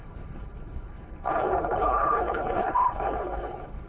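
VHS tape playback: low hum and faint tape hiss, then about a second and a half in a band of static-like hiss starts, with a short beep in the middle and a shorter, louder blip about a second later.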